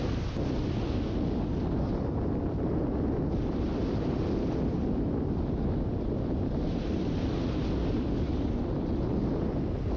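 Wind buffeting the microphone in a steady low rumble, over small shore waves breaking and washing up the sand, each wash swelling up about every three to four seconds.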